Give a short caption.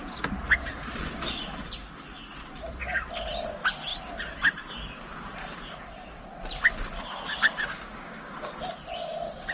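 Garden birds at a bird table chirping and calling.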